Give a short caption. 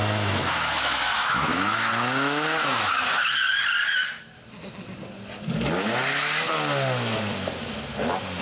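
Historic rally cars driven hard through a tight hairpin, one after another: each engine revs up and down through the gears, with tyre squeal in the corner.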